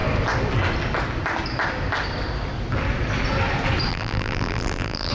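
Indoor game on a hard court: a quick run of thuds from ball and feet on the floor, with short high squeaks and a steady hubbub of crowd voices underneath.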